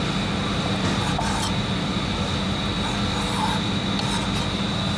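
A few soft knocks of a kitchen knife meeting a wooden cutting board as cooked pork is sliced, the sharpest about a second in, over a steady background hum.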